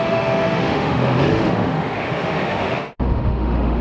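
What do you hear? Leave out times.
Toyota Hilux Surf's 2L-TE turbo-diesel engine running at idle just after being started, its pitch shifting a few times.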